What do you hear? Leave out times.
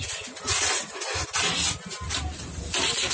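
Styrofoam sheets being scored with a utility knife and scraped against each other and the wooden frame.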